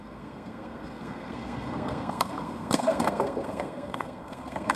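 Skateboard wheels rolling on pavement, with a sharp clack about halfway through and a few more just after as the board is popped for a backside trick and landed, then it rolls on.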